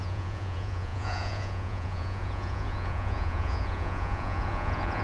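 Airbus A350's Rolls-Royce Trent XWB engines at takeoff thrust as the airliner lifts off: a low steady rumble that grows louder toward the end. Faint bird chirps sound over it.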